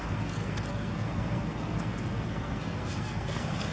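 A distant lawn mower engine running steadily, a constant low hum, with a few faint rustles of soil being spread by hand.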